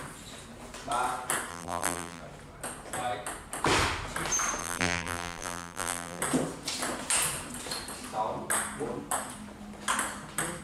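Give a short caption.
Table tennis ball being hit back and forth with rubber-faced bats and bouncing on the table during rallies: a run of sharp, hollow clicks.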